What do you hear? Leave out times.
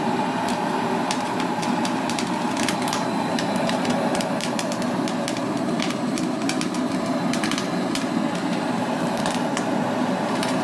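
Handheld gas blowtorch flame running steadily over cod milt (shirako) on a wire grill, with irregular sharp crackles and pops as the milt's surface blisters and chars.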